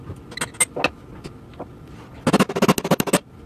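A few light metallic taps of a hammer on a pin punch, driving a locating dowel pin into the cast-iron knife block of a Linotype linecaster. Just under two and a half seconds in comes a quick rattling run of metallic clicks lasting nearly a second.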